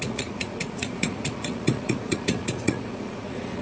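A fork beating eggs and milk in a small bowl, ticking quickly and evenly against the bowl's side. The ticking is faint and stops about three seconds in.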